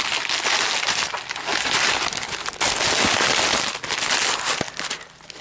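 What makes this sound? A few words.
bubble wrap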